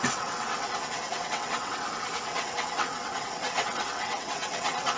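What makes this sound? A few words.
blow torch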